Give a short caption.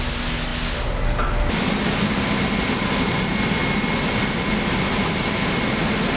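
Touchless automatic car wash machine working on a truck.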